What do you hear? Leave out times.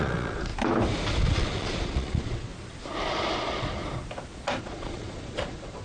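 Hand tools and small plastic parts handled: a few light clicks and clacks of a screwdriver and parts.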